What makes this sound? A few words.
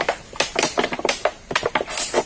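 plastic bag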